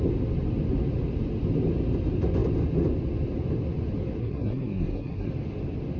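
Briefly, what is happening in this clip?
Car wash dryer blowers running, heard from inside a car: a loud, steady low rumble with a humming tone.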